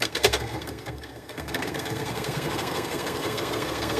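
Singer Scholastic Plus electric sewing machine: a few clicks, then the machine runs steadily, sewing a zigzag stitch through fabric and PUL.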